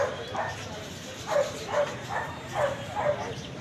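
A puppy yapping: about seven short, high yips in an irregular series, each falling in pitch.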